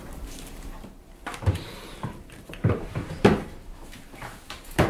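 Irregular knocks and clatter of objects being handled, about five in all, the loudest near the middle and again near the end.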